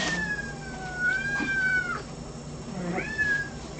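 Cat meowing, crying: one long drawn-out meow that slides down in pitch, then a shorter rising-and-falling meow about three seconds in.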